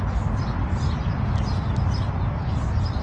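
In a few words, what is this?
birds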